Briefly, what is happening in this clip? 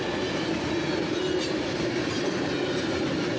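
Norfolk Southern train sounding its horn.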